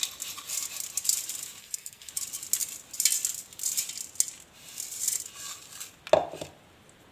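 Coarsely ground spice seeds pouring from a glass bowl onto cut carrots and lemons in a steel bowl: a dry, hissing rattle that comes in uneven waves. A single short knock about six seconds in.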